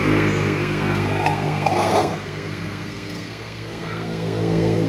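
A motor vehicle engine running steady and low-pitched. Its level swells, dips about two seconds in, and rises again near the end.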